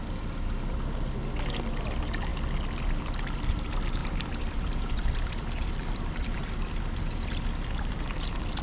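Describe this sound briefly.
Water running from the open end of a garden hose and splashing into a shallow puddle, a steady pour.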